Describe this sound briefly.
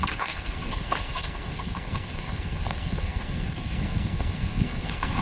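Knife chopping and peeling the sheaths off a wild bamboo shoot. It makes irregular sharp knocks and cracks, with the husks tearing away.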